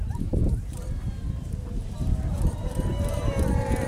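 Crowd of spectators exclaiming, with several drawn-out overlapping 'ooh'-like voices rising from about halfway through, over a steady, fluctuating low rumble.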